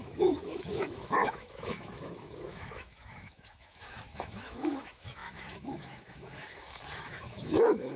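Dogs barking in short, separate bursts, with two loud barks close together near the end.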